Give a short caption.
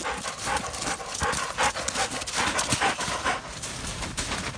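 A dog panting hard from the effort of wading through deep snow, with crunching footsteps in the snow.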